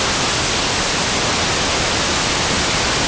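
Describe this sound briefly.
Loud, steady static hiss, an even noise with no tone in it, strongest in the highs.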